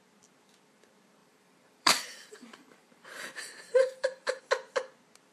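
Stifled laughter and breath forced out through the nose by a woman whose mouth is stuffed full of Maltesers. A sudden burst comes about two seconds in, then a quick run of about five short bursts near the end.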